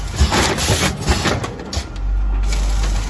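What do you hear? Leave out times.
Vertical form-fill-seal powder packing machine running through its bagging cycle.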